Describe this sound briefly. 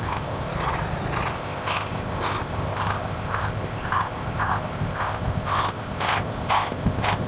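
A horse cantering in a show jumping ring.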